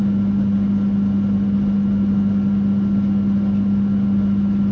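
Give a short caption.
Air-conditioning unit running with a loud, steady low hum.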